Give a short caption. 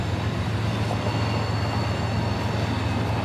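Freight train cars rolling past at a distance.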